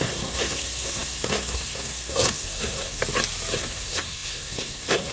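Instant noodles and beef strips sizzling in a metal wok while a wooden spatula stirs and tosses them, with repeated scrapes and knocks against the pan, the loudest about two seconds in.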